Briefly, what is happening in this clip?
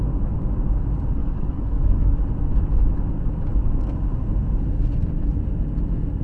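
Car driving, heard from inside the cabin: a steady low rumble of tyres and engine.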